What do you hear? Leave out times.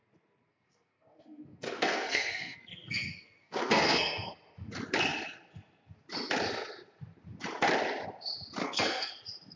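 Squash ball being struck in a rally.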